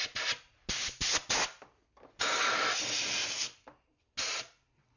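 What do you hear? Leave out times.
Compressed air from a blow gun in a series of short stop-start hissing blasts, blowing dust out of the gas golf cart's air filter and its housing.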